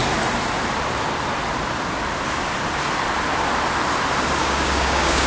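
Steady outdoor street noise, a low rumble with a hiss, typical of road traffic; it eases off a little midway and grows louder again in the second half.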